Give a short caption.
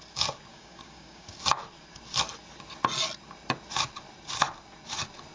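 Chef's knife chopping onion on a wooden cutting board.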